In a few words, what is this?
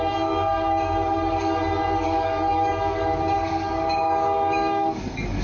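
train horn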